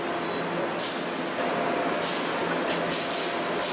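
Factory processing-line machinery running: a steady mechanical hum with faint steady tones, broken by short bursts of hiss roughly once a second, coming closer together near the end.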